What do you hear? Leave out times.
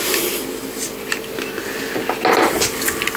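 Hard plastic model-kit parts clicking as they are handled and worked loose.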